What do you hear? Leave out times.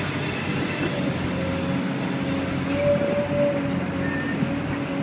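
Heavy diesel machinery running steadily: a low rumble with a slightly wavering whine above it and a few sharp knocks.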